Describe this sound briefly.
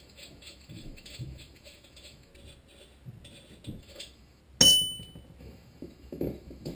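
Rusty flywheel of a Tecumseh HM80 small engine being worked loose from the crankshaft by hand: faint scraping and soft knocks.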